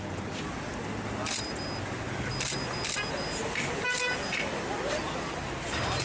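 Camera shutter clicks, four of them between one and a half and four seconds in, over a low steady hum. A short beep sounds at the same moment as the last click.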